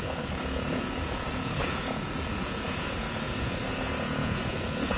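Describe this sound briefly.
Tohatsu 3.5 hp outboard motor running steadily at raised throttle, driving a small inflatable boat through waves.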